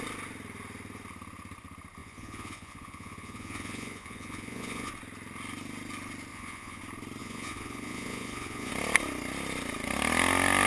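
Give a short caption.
Yamaha Raptor 660R quad's single-cylinder four-stroke engine revving hard, pitch climbing and dropping with the throttle and gear changes.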